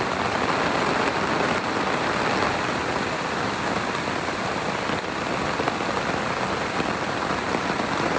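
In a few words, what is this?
rain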